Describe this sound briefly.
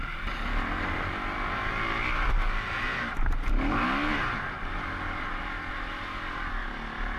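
Off-road trail motorcycle engine running under load over rough track, revving up and easing off, with clatter from the bike over the bumps.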